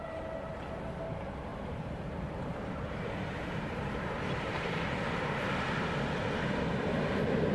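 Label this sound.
freight train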